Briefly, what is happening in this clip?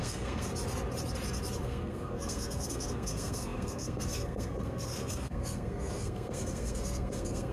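Dry-erase marker writing on a whiteboard: faint, quick strokes of the felt tip scratching across the board, with a few light ticks as the tip is set down.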